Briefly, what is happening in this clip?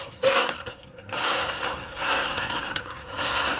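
Crispy fried potato chips rattling and rustling as they are tossed: three short shakes.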